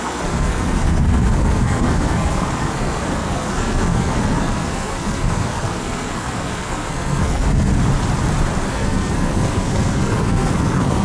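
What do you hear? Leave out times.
Steady rain with rolling thunder.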